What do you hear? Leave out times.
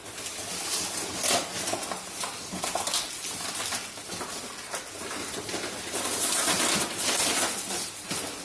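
Plastic bags, plastic-wrapped packs and clothes rustling and crinkling as they are handled, with a few sharp clicks or knocks.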